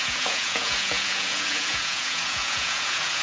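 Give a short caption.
Minced garlic and oyster sauce frying in oil in a metal wok, a steady sizzle, with a metal spatula scraping and clacking against the pan in short runs of knocks.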